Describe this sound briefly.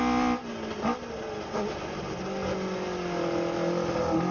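Onboard sound of a 1960s Ginetta G16 sports racer's engine at racing speed, its revs climbing under throttle and dropping sharply at gear changes and braking for corners, several times over.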